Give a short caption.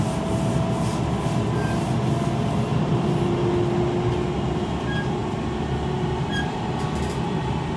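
Kawasaki C151 metro train running, heard from inside the carriage: a steady rumble of wheels on the track under the whine of the traction motors.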